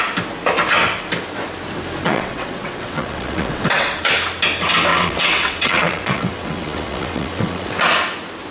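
Irregular sharp metallic clicks and knocks, some in small clusters, from a hand tool tightening the outside door handle's 8 mm nuts inside the steel shell of a Dodge Durango rear door.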